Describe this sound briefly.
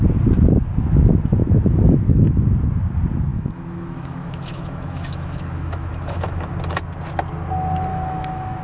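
2008 Chevrolet Silverado engine idling steadily after a remote start.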